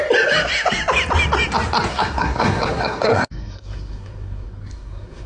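A person laughing hard, in rapid repeated bursts, which cuts off abruptly about three seconds in, leaving a much quieter stretch with only a faint low hum.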